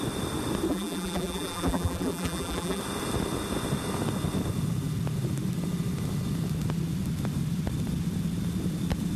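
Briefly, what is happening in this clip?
Voyager 2 plasma wave instrument's wideband recording near Neptune played as audio: a dense, steady hiss strongest in the low range, with a constant thin tone from the spacecraft power supply. Scattered sharp clicks run through it, interference from the particle instruments.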